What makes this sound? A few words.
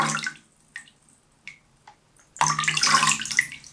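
pouring water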